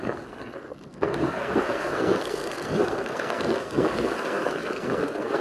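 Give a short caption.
Vixen Geyser erupting: hot water gushing and splashing in continual surges.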